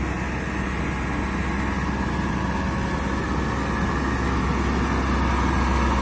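Heavy truck engine running steadily with a deep low hum, growing slightly louder.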